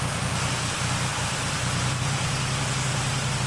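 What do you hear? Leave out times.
Heavy rain pouring steadily: a dense, even hiss with a steady low rumble underneath.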